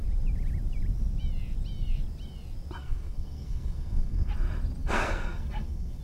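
Short high-pitched curved calls repeating over a steady low rumble, then a single harsh noisy burst about five seconds in.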